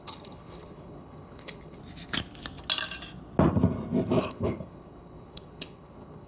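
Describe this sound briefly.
Foil capsule on a wine bottle being cut and worked off with the small blade of a waiter's corkscrew: a string of small clicks and scrapes.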